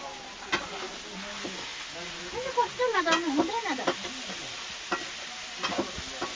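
Light clicks of hands and food on steel plates as children eat, over a steady hiss. A short wavering voice-like sound comes in the middle.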